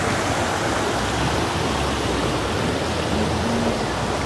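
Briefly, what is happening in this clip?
Shallow river running over a stony bed: a steady rush of water through the riffles.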